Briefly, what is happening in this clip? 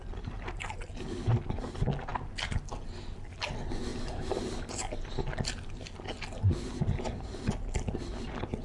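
Close-up chewing of a turkey cheeseburger on a soft bun dipped in sauce, with many short, irregular mouth clicks and smacks throughout.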